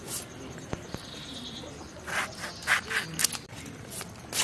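Fish being cut on an upright bonti blade: a run of short rasping cuts as the blade goes through skin and bone, one near the start and a quick series of about six in the second half.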